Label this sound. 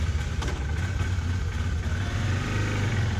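motorcycle engine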